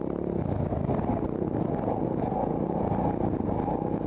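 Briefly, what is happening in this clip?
Dirt bike engine running on the move along a rough trail, its revs rising and falling.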